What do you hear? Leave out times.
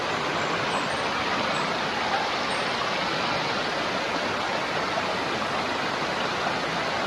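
Small mountain creek in flood, water rushing steadily over rocks.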